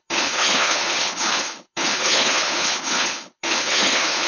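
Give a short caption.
A chalkboard eraser rubbing back and forth across a chalkboard, making a dry hiss.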